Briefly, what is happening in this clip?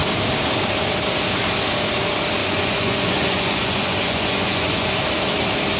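Single-screw, twin-die-head blown film extrusion line running: a steady machine noise with a faint constant hum.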